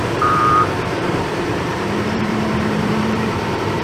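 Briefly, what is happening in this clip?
Doosan DL420 CVT wheel loader working: its diesel engine runs steadily with whines rising and falling as it loads.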